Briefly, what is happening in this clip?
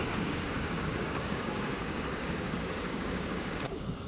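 Hero XPulse 200's single-cylinder engine running as the motorcycle is ridden down a workshop ramp, under a steady roar of street traffic.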